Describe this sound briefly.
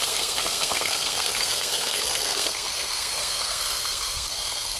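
Whole small crabs deep-frying in oil in a steel wok: a steady bubbling sizzle with fine crackles.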